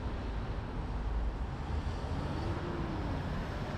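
Steady city traffic noise with a low wind rumble on the microphone during a bicycle ride. A faint tone rises and falls about two to three seconds in.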